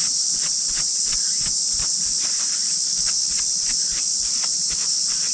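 Steady high-pitched insect chorus, with faint irregular clicks and rustles of gloved hands wrapping a freshly picked mushroom in tissue paper.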